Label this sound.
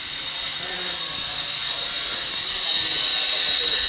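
car door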